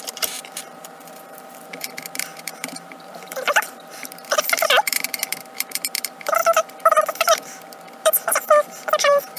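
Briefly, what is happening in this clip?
Hands working polymer clay onto a metal bangle blank on a cutting mat: irregular short bursts of rubbing, tapping and light clinking, with brief pauses between them, over a faint steady hum.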